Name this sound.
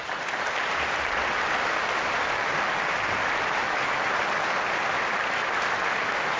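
applause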